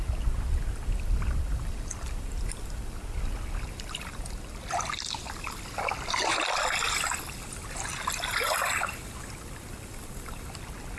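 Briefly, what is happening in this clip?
Ocean surf on a sandy beach: a low steady wash.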